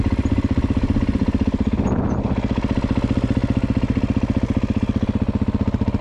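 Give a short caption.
Beta 350 RR enduro motorcycle's single-cylinder four-stroke engine running at a steady pitch.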